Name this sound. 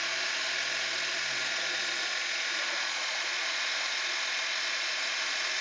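milling machine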